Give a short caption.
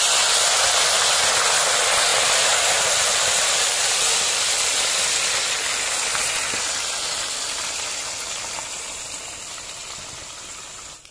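Small fish dropped into hot oil in a wok, setting off a sudden loud hissing sizzle.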